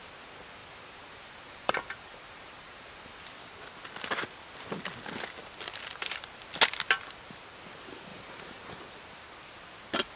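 Handling sounds of gear being unpacked from a leather bag: scattered rustling and crinkling of packets, loudest around the middle, with a sharp click about one and a half seconds in. Near the end, a single sharp knock as a small pot is set down on the logs.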